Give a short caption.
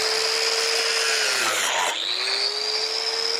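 Bosch 5-inch angle grinder fitted with a chainsaw disc, spinning with a steady high whine.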